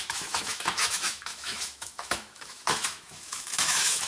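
A puppy scrambling across a wood-laminate floor, its claws clicking and scuffing in quick irregular taps, mixed with rubbing and knocks from a handheld phone; one sharp knock stands out about two and a half seconds in.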